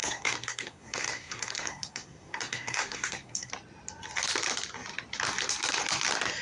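Clear plastic packaging handled by hand: irregular sharp clicks and crinkles, busiest about four and a half to six seconds in.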